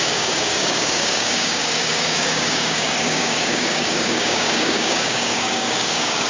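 Pressure washer spraying a high-pressure jet of water onto a car's body panels: a steady, loud hiss of spray with a faint steady hum beneath. This is the high-pressure pre-rinse that knocks loose the heavy dirt before foaming.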